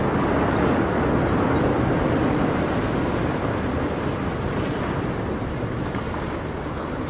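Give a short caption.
Ocean surf.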